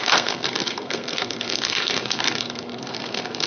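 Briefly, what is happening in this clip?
Plastic wrapper crinkling as a notebook refill is taken out of its packaging.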